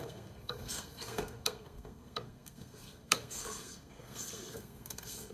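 A paper towel rubbing and wiping on the glass wall of a reptile tank, faint scattered scuffs with a sharper tap about three seconds in.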